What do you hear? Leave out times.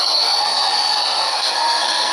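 HO-scale Santa Fe SD40 model diesel locomotive running slowly along the track, with a steady whine that drifts up and down in pitch.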